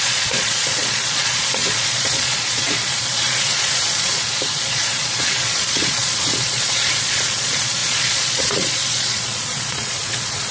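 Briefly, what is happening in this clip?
Minced pork and sliced mushrooms sizzling in hot oil in a wok, stir-fried with a wooden spatula. The sizzle is a steady hiss, with the spatula scraping the pan now and then.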